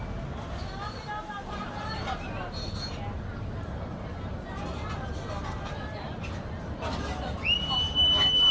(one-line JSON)
{"date": "2009-04-15 11:12:00", "description": "Bangkok, Chao Phraya River, on a boat.", "latitude": "13.75", "longitude": "100.49", "timezone": "Asia/Bangkok"}